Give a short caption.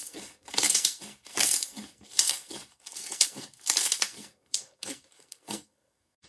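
Glossy slime being pressed, squeezed and kneaded by hand: a fast run of sticky squelches and crackling pops.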